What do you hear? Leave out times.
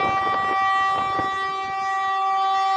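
Horn of an approaching single-car diesel railcar.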